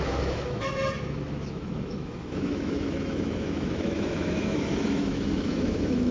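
Tractor engine running steadily, with one short vehicle horn toot about half a second in.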